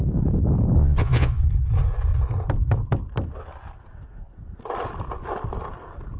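Paintball markers firing a scattered string of sharp pops, about six shots in the first three and a half seconds, over a heavy low rumble that stops soon after the last shot.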